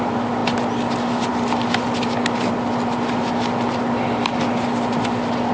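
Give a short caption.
Scattered small clicks and taps at irregular intervals as a bolt is worked loose by hand and with an adjustable wrench from the back of a plastic fan motor cover, over a steady low hum.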